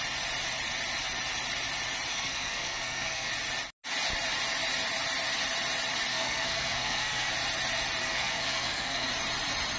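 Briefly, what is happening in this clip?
Sawmill band saw running steadily while cutting through a large red meranti timber, a continuous mechanical whine and hiss.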